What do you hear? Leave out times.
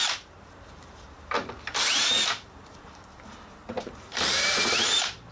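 Cordless drill-driver unscrewing screws from a copier touch-panel unit's plastic housing.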